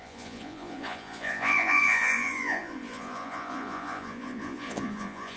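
Pigeons cooing, low and repeated, with a rooster crowing once about a second in. The crow lasts about a second and a half and drops in pitch at its end. A rapid run of higher clucking notes follows.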